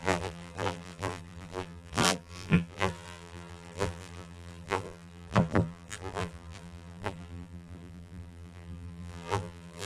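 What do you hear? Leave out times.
Quick footsteps of several people hurrying out.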